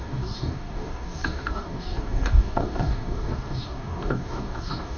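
Irregular light clicks and taps as a drill chuck on a small motor's shaft is turned by hand and loosened to release a polished steel rod, over a low steady hum.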